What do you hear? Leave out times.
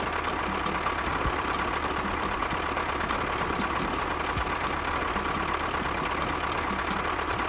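Tractor engine idling steadily with a regular knock.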